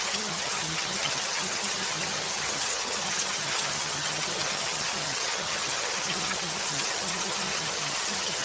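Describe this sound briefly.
Steady rain falling, an even hiss of drops, with a faint low wavering hum underneath.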